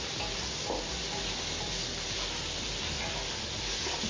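Mushrooms, onions and tomato sizzling steadily in oil in a non-stick pan while a spatula stirs them.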